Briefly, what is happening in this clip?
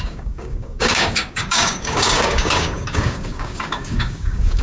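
Metal mesh ramp clanking and rattling as it is unfolded and lowered.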